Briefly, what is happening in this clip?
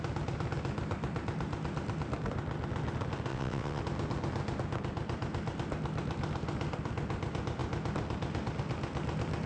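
Machine-gun fire from the firing line, several automatic weapons shooting at once, so the bursts overlap into a dense, unbroken rattle with no pause.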